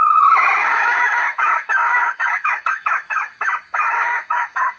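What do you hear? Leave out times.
Chicken calling loudly: one drawn-out note.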